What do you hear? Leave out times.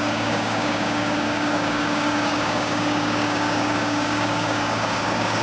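Motor grader's diesel engine running steadily under load as its scarifier rips up the old gravel road surface.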